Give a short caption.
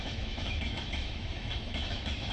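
Passenger train of LHB coaches running past: a steady rumble of wheels on rail with a continuous run of clicks as the wheels cross rail joints.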